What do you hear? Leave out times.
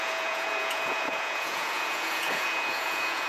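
Electric city tram running on street track amid traffic noise, with long steady high squeals from the wheels at times.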